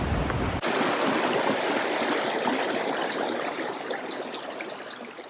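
Shallow, rocky creek rippling over stones in small riffles, a steady rushing that starts about a second in and fades out near the end.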